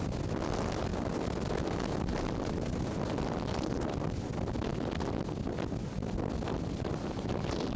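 Loud rushing wind buffeting the microphone of a camera mounted on an unpowered RC slope glider in flight, with no motor sound.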